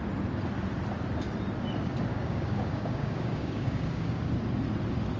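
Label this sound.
jet airliner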